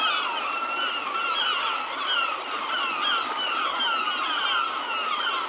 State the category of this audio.
Soundscapes > Nature